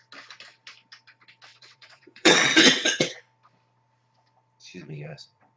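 Computer keyboard typing, a quick run of key clicks for about two seconds, then a loud cough, and a short throat-clearing sound near the end.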